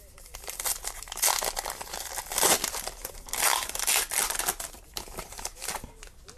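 A foil trading-card pack being torn open and crinkled by hand: crackling rips of the wrapper, loudest in a few surges between about one and a half and four and a half seconds in.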